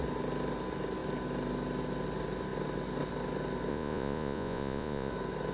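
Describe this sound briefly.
Nespresso Vertuo Plus mid-brew, its motor spinning the capsule in a steady hum as the coffee is extracted.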